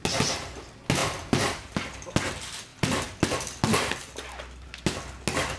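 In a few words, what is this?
punching bag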